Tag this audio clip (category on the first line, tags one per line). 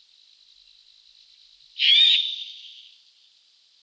Soundscapes > Nature
bird
owl
field-recording
nature
screech
birds